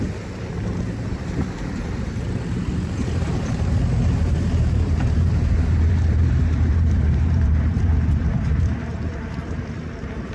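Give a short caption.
Wind buffeting the microphone of a camera on a moving bicycle.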